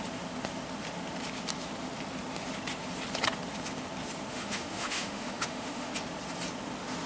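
A deck of playing cards being thumbed through and spread from one hand to the other: faint, irregular clicks and snaps of card edges, the sharpest about three seconds in, over a steady low hum.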